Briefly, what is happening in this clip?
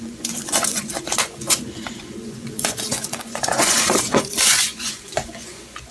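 Clear plastic shrink-wrap being picked at, torn and peeled off a Panini Infinity trading-card hobby box, crinkling in short irregular bursts with scattered sharp clicks and taps.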